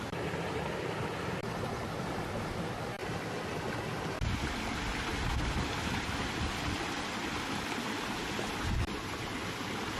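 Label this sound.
stream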